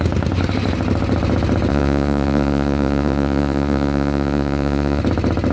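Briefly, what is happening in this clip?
Kick-started V-twin motorcycle engine with open shotgun slash-cut exhaust pipes.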